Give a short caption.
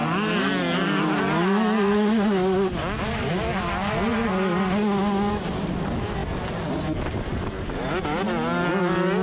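125cc two-stroke motocross bike engine under hard acceleration. Its pitch climbs and drops back again and again as the rider shifts up and rolls off, with steadier running between the runs.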